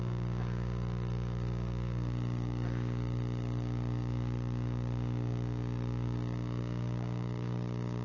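Steady low electrical hum with a row of evenly spaced overtones, typical of mains hum picked up through a sound system, with a faint murmur of voices now and then.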